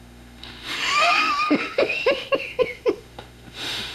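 A high-pitched, wavering squeal of delight at the taste, followed by a burst of laughter of about six quick rhythmic laughs and a breathy exhale near the end.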